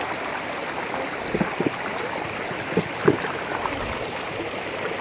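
Shallow creek running over rocks, a steady rushing hiss, with a few short knocks about one and a half and three seconds in.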